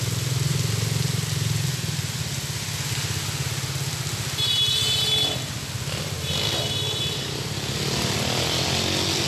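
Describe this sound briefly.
Heavy rain pouring down with cars and motorcycles driving past on the wet road.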